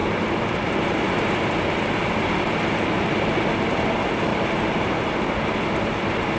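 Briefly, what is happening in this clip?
Steady engine drone and road noise of a 1996 Mazda Miata driving at speed, heard inside the cabin.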